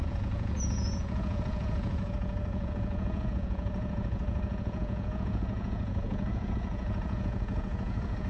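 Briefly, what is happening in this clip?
CFMOTO CForce 625 ATV's single-cylinder engine running steadily at low revs as the quad crawls along at walking pace.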